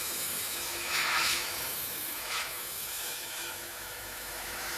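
Airbrush hissing as it sprays water-thinned paint, swelling louder about a second in and again at about two and a half seconds as the trigger is pulled back.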